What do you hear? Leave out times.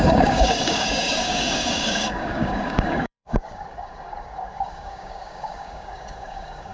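Scuba diver breathing through a regulator underwater.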